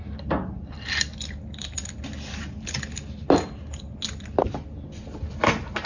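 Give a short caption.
Sharp metallic clinks and knocks at irregular intervals from a spanner and chrome-plated compression fittings being handled on 10 mm copper radiator pipe.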